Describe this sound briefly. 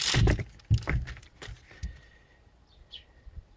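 Clear plastic packaging bag crinkling and rustling as a new tailgate gas strut is pulled out of it.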